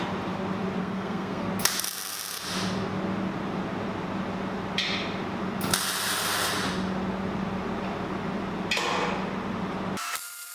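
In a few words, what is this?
MIG welder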